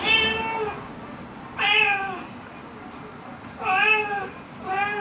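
A domestic cat meowing four times from inside a plastic pet carrier, close to a handheld microphone; each meow lasts about half a second and rises then falls in pitch.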